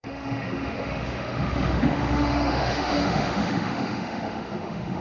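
Diesel engine of a fuel tanker truck running as it drives past close by. It grows louder about one and a half seconds in, then eases off.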